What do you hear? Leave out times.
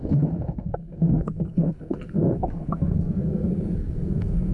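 Muffled underwater sound picked up by a camera held below a river's surface.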